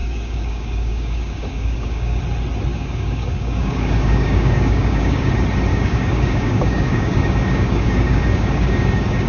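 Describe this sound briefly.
Toyota 4Runner's climate-control blower fan speeding up.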